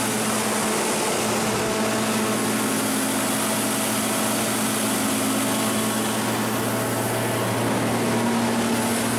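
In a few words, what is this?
generator engine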